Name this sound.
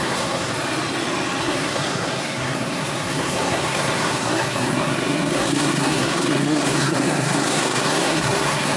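vehicle engine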